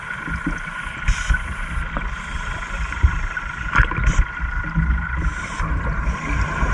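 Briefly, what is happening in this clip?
Underwater sound through a camera housing: scuba regulator bubbles gurgling, with irregular knocks and a steady high hum underneath.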